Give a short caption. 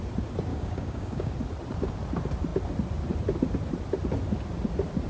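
Footsteps moving over a debris-strewn old wooden floor: irregular soft knocks and crunches.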